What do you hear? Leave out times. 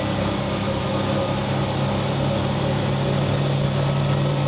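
Siemens Siwamat washing machines running: a steady motor hum and whine whose tones climb slowly in pitch as a drum speeds up.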